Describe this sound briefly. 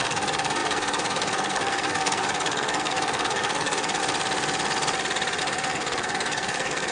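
8mm film projector running, a steady mechanical whirring hum from its motor and film mechanism.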